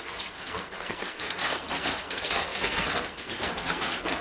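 A large clear plastic Storage Logic mattress vacuum bag being unfolded and shaken open by hand, its thin plastic crinkling and rustling in quick, irregular crackles.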